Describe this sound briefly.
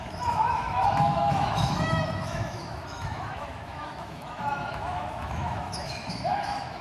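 A basketball being dribbled on a hardwood gym court during live play, with sneakers squeaking on the floor and voices from spectators and players in the gym.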